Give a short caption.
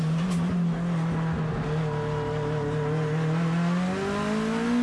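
Turbocharged 4B11 four-cylinder engine of a race-prepared Mitsubishi Lancer Evolution X, heard from inside the car at full throttle. The engine note climbs and falls over and over as the car accelerates, shifts and lifts for corners.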